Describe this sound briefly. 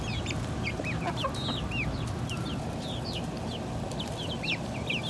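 A small flock of hens and young chicks feeding, the chicks peeping in quick, short, high chirps throughout.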